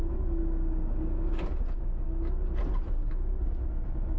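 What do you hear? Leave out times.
John Deere 60D mini excavator's diesel engine running steadily under working load, with scattered sharp knocks and clanks.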